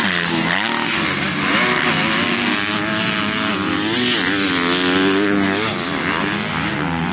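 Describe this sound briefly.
Motocross bike engines revving up and down as the riders accelerate and shift over the track, several bikes at times.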